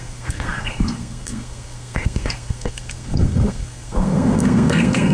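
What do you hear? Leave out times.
A woman whispering close to a foam-covered microphone, with scattered taps and brushes of fingers on the microphone throughout.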